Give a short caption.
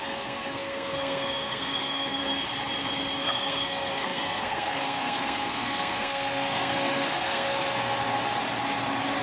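Tracked launch and recovery tractor of a Shannon-class lifeboat running, a steady engine hum with a hiss, growing louder as it works close by.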